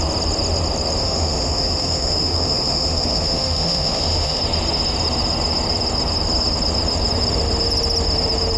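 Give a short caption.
Night insects chirring in a steady, high, pulsing trill, over a faint low rumble.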